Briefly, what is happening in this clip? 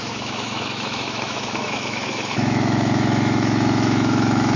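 Small engine-driven irrigation water pump running steadily.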